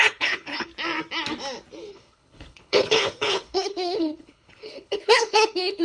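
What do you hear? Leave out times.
A young girl laughing hard: rapid, high-pitched peals of laughter in three long bouts.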